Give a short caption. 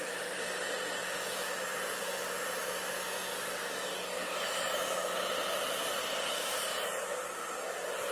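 Hand-held hair dryer blowing a steady rush of air over wet, thinned paint on a canvas to push it around.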